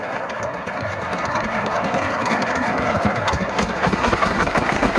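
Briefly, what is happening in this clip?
A power tiller's single-cylinder diesel engine running just after starting.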